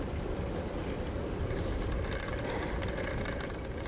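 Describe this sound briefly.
A bicycle being ridden at night: tyre noise on the road with scattered small clicks and clinks from the bike over a steady low hum.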